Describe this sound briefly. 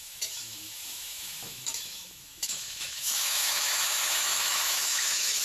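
Vegetables frying in hot oil in an iron kadai, stirred with a metal spatula that scrapes and clicks.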